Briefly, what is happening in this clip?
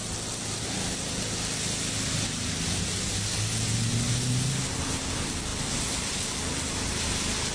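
Takoyaki batter sizzling steadily in a hot cast-iron takoyaki pan, a constant hiss, over a steady low machine hum.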